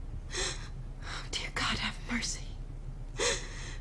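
A woman sobbing with sharp, gasping breaths, about five in a row, the loudest near the end.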